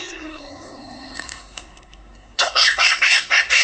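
A drawn-out voice gliding down in pitch, then, past halfway, a young girl's burst of quick, high giggling laughter, the loudest sound here.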